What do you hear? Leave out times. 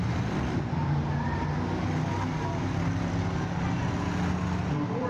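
Several demolition derby cars' engines running and revving together, mixed with loud crowd chatter close by.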